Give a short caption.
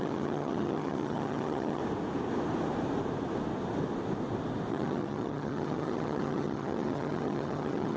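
Ocean surf breaking steadily on a beach, with wind on the microphone.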